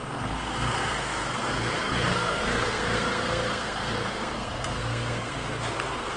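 A small engine running steadily, with a low hum that rises and falls slightly.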